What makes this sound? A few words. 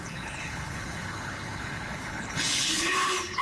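bird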